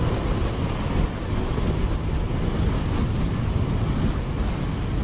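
Wind buffeting the microphone of a moving Honda Click 125 scooter, with the scooter's single-cylinder engine running steadily underneath at cruising speed.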